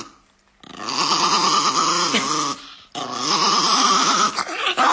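A chihuahua growling with its mouth open, in stretches of about two seconds with short breaks between them. The growl's pitch wavers up and down so that it sounds almost like the dog is talking.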